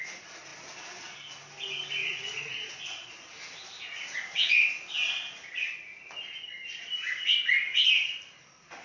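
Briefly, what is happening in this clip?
Caged red-whiskered bulbuls chirping and calling in short, bright phrases, with a few sharp clicks in between.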